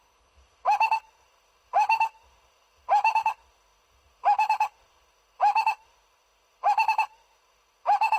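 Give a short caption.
Barbet call.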